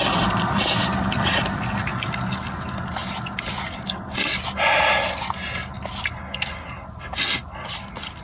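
A person eating spicy instant cup noodles with chopsticks: slurping and chewing, with the chopsticks scraping and tapping in the cup. There is one sharper click about four and a half seconds in.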